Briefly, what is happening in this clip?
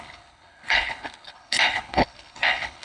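A knife slicing a green onion on a wooden cutting board.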